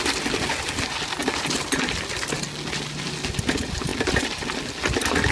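Two harnessed dogs trotting on a dirt trail, pulling a light tricycle: scattered soft pawsteps with small clicks and rattles from the trike and hitch rolling over the ground, a little louder near the end.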